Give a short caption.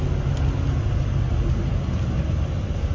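Bus engine and running gear heard from inside the passenger saloon while the bus is driving.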